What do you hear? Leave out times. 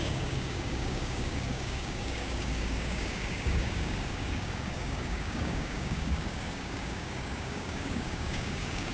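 Steady rain falling on a wet street and an umbrella, with motor traffic passing.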